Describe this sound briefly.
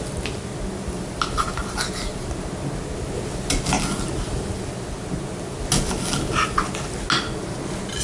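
Kitchen knife slicing a pear on a small cutting board: scattered light clicks and knocks of the blade on the board.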